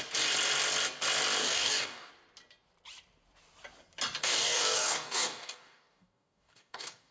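Cordless impact wrench hammering bumper bolts tight. It runs in a two-second burst with two short breaks, then a second burst of about a second midway, and a few light clicks near the end.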